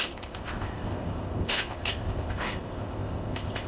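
Short hissing bursts from an aerosol spray-paint can: one quick spray just after the start and another a little under two seconds in, with fainter short hisses after it.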